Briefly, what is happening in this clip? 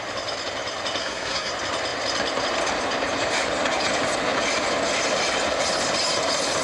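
A steam train hauled by GNR N2 class 0-6-2 tank locomotive No. 69523 passes.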